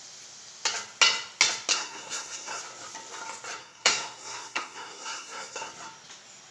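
Wooden spatula scraping and knocking around the inside of an empty metal wok that is heating on the stove, in quick strokes. The strokes start about half a second in, come again in a louder flurry about three and a half seconds in, and tail off near the end.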